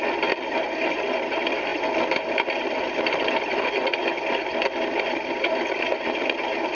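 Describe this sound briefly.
Side-delivery hay rake rattling steadily as it is pulled through cut hay, close up: the clatter of its turning reel of spring tines and metal frame, with many small clicks throughout.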